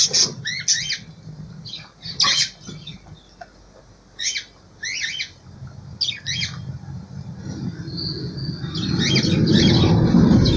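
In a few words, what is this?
birds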